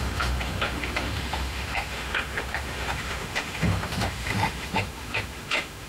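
Dog eating from a bowl: irregular sharp clicks and crunches, two or three a second.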